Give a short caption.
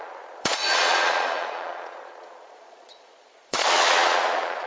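Light clicks of a magazine being seated and the slide released.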